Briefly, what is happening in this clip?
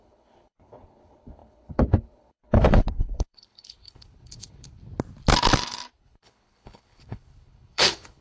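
Fidget toys being handled: a string of sharp clicks, cracks and knocks.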